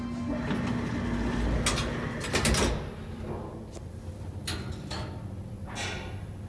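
Old 1971 express lift arriving: its steady hum stops about two seconds in, then the car's sliding doors open with a loud rumble and clatter, followed by a few sharp clicks.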